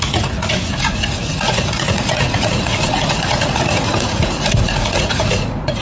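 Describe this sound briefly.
Wire balloon whisk beating a runny egg, sugar and oil mixture in a mixing bowl: quick, uneven clicking of the wires against the bowl over a wet swishing, steady throughout.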